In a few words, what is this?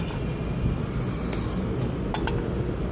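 vehicle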